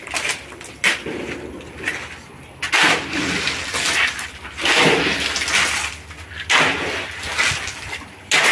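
Steel shovel scraping into and turning a heap of gravel and cement on a concrete floor while concrete is mixed by hand, in repeated gritty scoops about one every one to two seconds.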